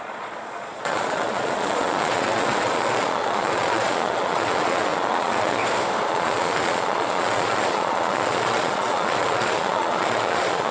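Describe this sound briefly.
Freight train crossing a steel girder railway bridge overhead, heard from underneath: a loud, steady din from the steel deck with regular clacking of the wagons' wheels over the rail joints.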